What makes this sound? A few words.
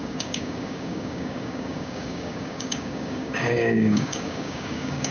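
computer click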